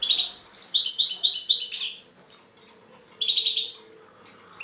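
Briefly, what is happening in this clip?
European goldfinch singing: bursts of rapid, tinkling twittering, broken by short pauses.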